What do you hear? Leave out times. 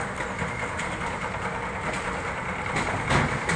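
Steady mechanical rumble of machinery running.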